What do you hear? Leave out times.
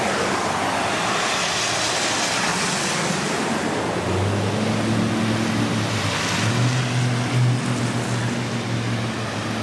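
Vehicles driving through flooded street water, their tyres throwing up spray, over a steady rush of water.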